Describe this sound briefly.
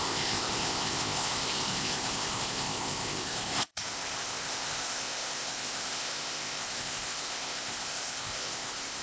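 Steady rushing of large waterfalls on the Genesee River.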